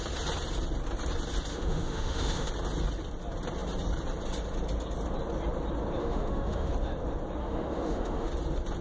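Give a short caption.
Cabin sound of a Prevost commuter coach on the move: a steady low engine drone and road noise, with light rattles and clicks from the body and fittings.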